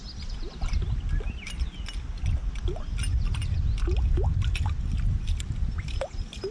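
Musky flap-tail topwater lure being retrieved across the surface: its metal tail blade slaps and ticks as it churns the water, a fast irregular clicking over water gurgle, with a low rumble underneath.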